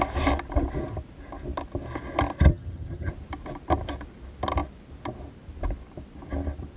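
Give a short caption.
Footsteps crunching and scuffing on loose rock and gravel: an uneven series of knocks and scrapes.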